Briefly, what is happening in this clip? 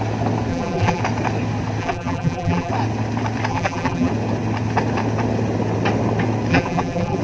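Wind buffeting the microphone. After a cut, a diesel engine runs at a steady, unchanging pitch, with scattered clicks and knocks over it.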